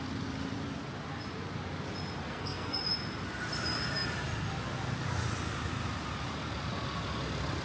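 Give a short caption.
Street traffic.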